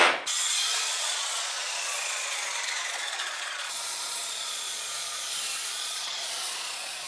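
Corded Powerhouse circular saw cutting through a plywood panel, a steady run of the blade through the sheet that eases off slightly near the end. It opens with a short, loud burst, the loudest sound here.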